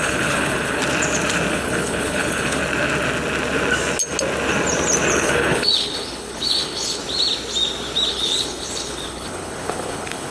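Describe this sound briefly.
A foil food pouch crinkling as it is handled and squeezed out, with scattered clicks and knocks of cookware.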